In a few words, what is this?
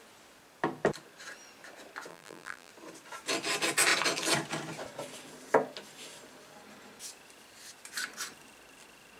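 masking tape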